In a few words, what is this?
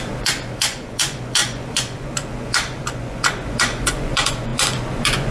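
clicks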